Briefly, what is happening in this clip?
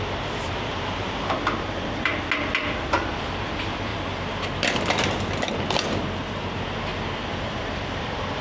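Diesel being pumped into a truck's fuel tank at a fuel island: a steady rushing hum, with scattered light clicks and knocks from handling the nozzle and tank.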